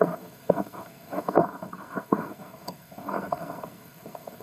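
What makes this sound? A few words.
handling noise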